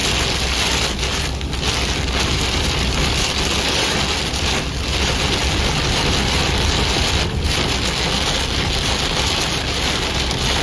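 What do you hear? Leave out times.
Heavy rain pelting a moving car's windshield and roof, a dense steady hiss, over a low steady road and engine rumble heard from inside the cabin.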